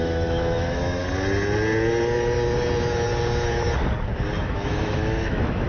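Peugeot Fox moped's small two-stroke engine running under throttle. Its note rises about a second in and holds, then drops sharply as the throttle is shut about three and a half seconds in, and picks up briefly again.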